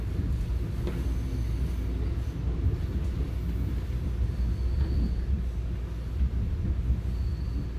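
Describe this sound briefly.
Electric commuter train running, heard from aboard: a steady low rumble with a few faint clicks.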